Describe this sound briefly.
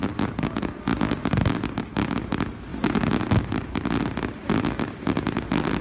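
Aerial fireworks bursting in a dense, unbroken barrage.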